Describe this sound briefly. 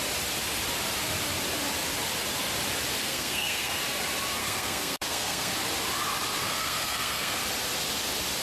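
Water-play jets and fountains spraying and splashing down onto a play structure: a steady, even rushing hiss.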